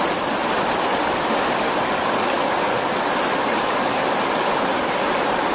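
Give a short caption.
Botan River flowing fast in choppy rapids past rocks at the bank: a steady, unbroken rush of moving water.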